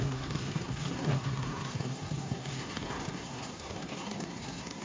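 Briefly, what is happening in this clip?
Stick-welding arc crackling and sizzling steadily as a bead is run along the seam of a steel tank.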